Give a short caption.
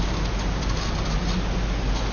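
Freshly honed straight razor shaving lathered stubble on the upper lip.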